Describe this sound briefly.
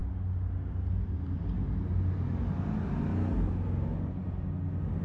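Street traffic at a stop: a steady low engine hum.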